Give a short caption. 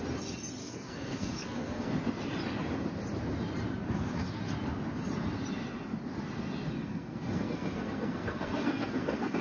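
Double-stack intermodal freight train's well cars rolling past, a steady rumble of wheels on rail with clickety-clack and repeated short high-pitched wheel squeals.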